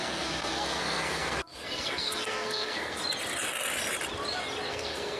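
Outdoor ambience with small birds chirping. The sound drops out abruptly for a moment about one and a half seconds in.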